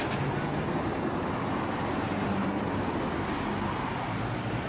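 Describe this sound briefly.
Decorated box trucks' diesel engines running as the trucks drive slowly past one after another, a steady low engine hum with road noise.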